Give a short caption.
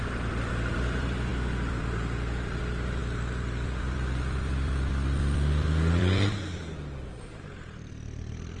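Land Rover Defender 90's 2.5-litre five-cylinder Td5 turbodiesel driving on a dirt track. Its engine note builds in level and pitch as it approaches.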